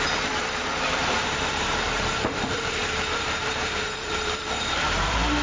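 Vertical band sawmill running steadily, its blade whining, while a large log is fed on the carriage. A deep rumble joins in about four and a half seconds in.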